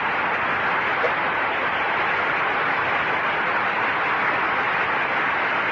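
Studio audience applauding: a steady, dense clatter of many hands.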